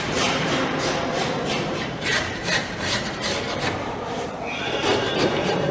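Hand sanding of a wooden lattice frame: rhythmic rubbing strokes of abrasive on wood, about two a second, which stop about four seconds in.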